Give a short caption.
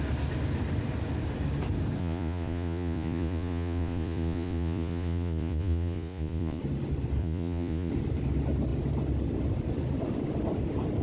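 Diesel train engine running with a steady low drone, growing louder as the train moves off from the station.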